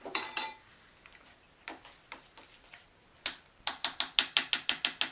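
White plastic spoon clicking against the sides of a plastic measuring jug while soap is stirred. A few scattered taps come first, then a quick run of clicks, about eight a second, near the end.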